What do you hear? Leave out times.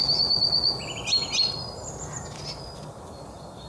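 Bohemian waxwings calling: high, thin ringing trills.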